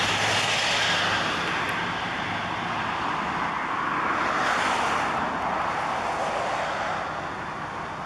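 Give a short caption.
Outdoor background of passing vehicles.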